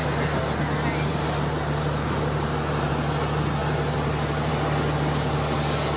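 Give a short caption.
Speedboat under way: the engine's steady low hum under rushing water and wind on the microphone.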